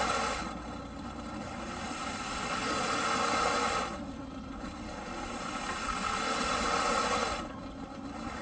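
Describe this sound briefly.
Eureka PowerSpeed vacuum cleaner's motor running with a loud airy hiss.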